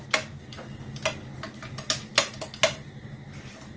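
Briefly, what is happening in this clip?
A spatula clacking and scraping against a nonstick frying pan while a thick white sauce is stirred: irregular sharp clicks and knocks, some with a short ring.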